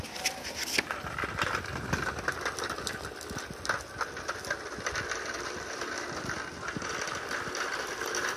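Steady whine of electric hub motors on self-balancing scooters rolling along an asphalt road, with tyre rumble and scattered small clicks and knocks. The sound cuts off suddenly just before the end.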